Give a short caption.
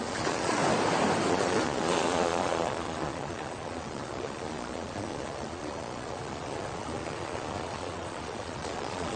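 Ocean waves washing onto a shore, a steady hiss that swells and fades in slow surges.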